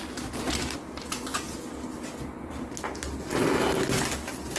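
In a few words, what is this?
plastic wrapping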